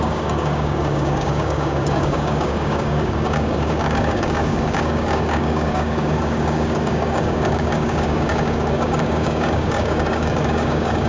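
A car's engine running steadily with tyre and road noise, heard from inside the cabin while driving up a mountain road.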